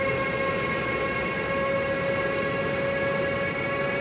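Siemens Vectron electric locomotive pulling away with a container train: its traction converters and motors give a steady chord of whining tones, creeping slightly higher in pitch, over the rumble of the running train.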